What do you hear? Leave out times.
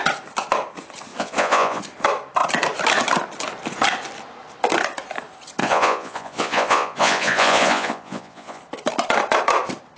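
Clear plastic bags crinkling and rustling in irregular bursts as stacks of sport stacking cups are unwrapped and handled, with a few short lulls.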